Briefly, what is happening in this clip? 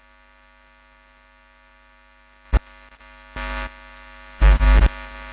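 Steady electrical mains hum, a buzz of many tones.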